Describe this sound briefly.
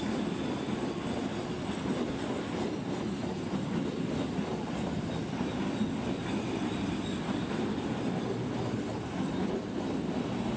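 Long container freight train rolling past at close range, a steady rumble of wheels on the rails with clatter over the rail joints.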